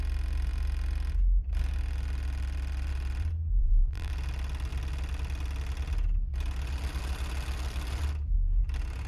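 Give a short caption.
Window glass and frames rattling in a loud buzz, shaken by a JTR Captivator ultra-low-frequency subwoofer playing a test tone of about 13 Hz, over a heavy low rumble.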